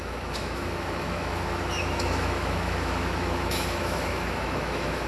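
Steady low rumble of shipboard machinery, with one short metallic knock from the watertight door's hardware about three and a half seconds in.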